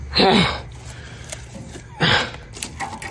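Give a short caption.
A person's voice making two short breathy, wordless vocal sounds.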